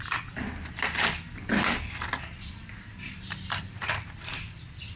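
Scattered light metallic clicks and clinks, about nine irregular taps, from small metal parts handled at a homemade manual knife chopping board.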